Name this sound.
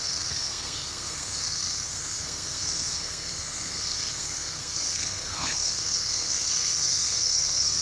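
insects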